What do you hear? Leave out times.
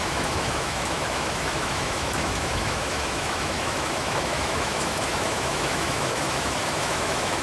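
Steady rain, an even hiss that holds the same level throughout.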